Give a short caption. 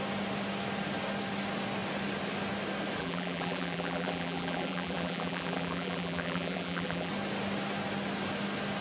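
Steady mechanical din of woodworking machinery running in an exhibition hall, with a constant low hum under a broad hiss.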